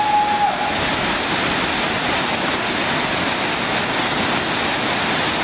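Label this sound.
waterfall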